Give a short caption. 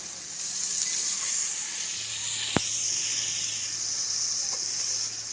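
Food sizzling as it sautés in hot oil in a pot over a wood fire, a steady high hiss.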